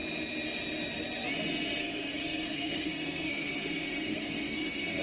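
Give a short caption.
Electric drill running steadily under load, boring through metal.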